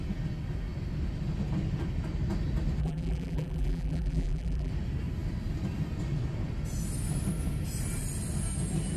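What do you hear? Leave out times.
An empty coal train's cars rolling past with a steady low rumble.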